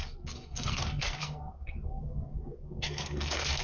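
Small plastic bags of diamond painting drills being handled: faint rustling and crinkling of the plastic with small clicks of the drills inside. The crinkling gets busier about three seconds in.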